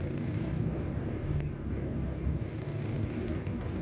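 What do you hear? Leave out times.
Bus engine and drivetrain heard from inside the passenger saloon, with road noise. The low hum rises and falls in pitch a few times as the bus pulls away and slows.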